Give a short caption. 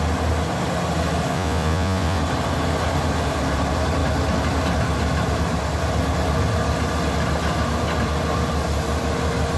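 Caterpillar E200B crawler excavators' diesel engines running steadily under load as they dig and lift wet river mud.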